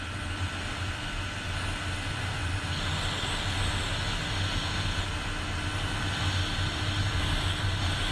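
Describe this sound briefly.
2008 Honda CBR600RR inline-four engine holding a steady pitch at highway cruising speed under heavy wind rush.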